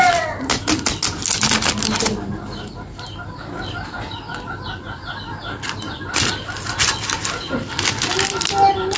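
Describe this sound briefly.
Chocolate bar wrapper being torn open by hand.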